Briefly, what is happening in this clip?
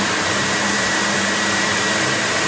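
Bona rotary floor sanding machine running with a 220-grit Red Heat screen, cutting back a cured floor coating to key it for the next coat, together with its dust-extraction vacuum.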